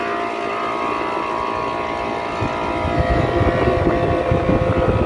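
Window-type air conditioner running just after being switched on at its control knob: a steady, even hum with several fixed tones, joined by a rougher low rumble that grows from about two and a half seconds in.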